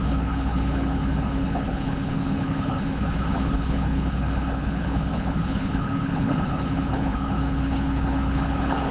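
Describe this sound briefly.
Class 156 diesel multiple unit under way, heard from inside the carriage: the steady drone of its diesel engine and drive over the running rumble of the wheels on the rails.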